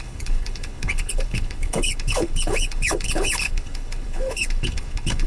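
Marker squeaking on a glass lightboard as a word is written: a quick run of short, high squeaks, starting about a second in.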